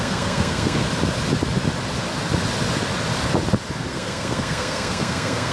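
Ocean surf breaking and washing over rocks at the foot of a sea cliff, a steady rush of water, with wind buffeting the microphone in short low thuds.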